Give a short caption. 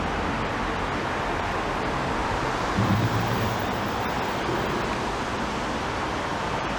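Road traffic.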